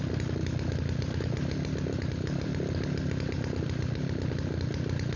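Kioritz RMB343D brush cutter's 34 cc two-stroke engine running, coming in abruptly right at the start and then holding a steady, even speed.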